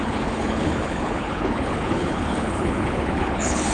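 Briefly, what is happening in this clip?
A GWR Class 43 high-speed train passing slowly: the diesel power car runs with a steady hum over the rumble of coaches on the rails.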